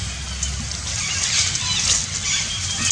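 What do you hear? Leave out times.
A few short, high animal calls that rise and fall in pitch, over a steady low rumble.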